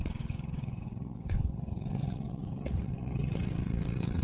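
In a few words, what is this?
footsteps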